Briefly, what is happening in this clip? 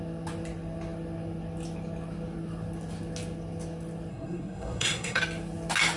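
Metal cutlery clinking against a ceramic plate during eating.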